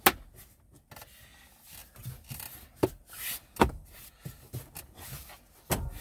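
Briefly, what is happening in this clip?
Plastic lower steering-column cowl of a Smart Forfour 453 being pushed and worked back into place by hand: irregular sharp plastic clicks and knocks with rubbing between them as its two rear hooks are engaged.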